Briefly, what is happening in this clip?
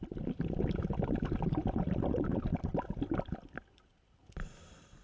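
Scuba regulator exhaust bubbles as a diver breathes out, heard underwater through the camera housing.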